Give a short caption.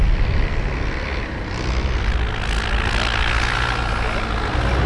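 Diesel tractor engine running under load, its pitch rising and falling as the front loader works.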